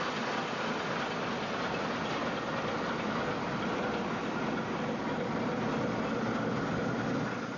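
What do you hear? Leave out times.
ChME3 shunting diesel locomotive, with its six-cylinder ČKD diesel running, moving slowly past at the head of a train of covered hopper wagons.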